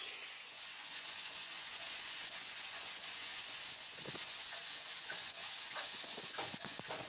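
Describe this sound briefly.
Spice paste of ginger, cumin and chilli with turmeric sizzling in hot oil in an aluminium kadai while a spatula scrapes and stirs it in repeated strokes; the masala is being fried down until the oil separates.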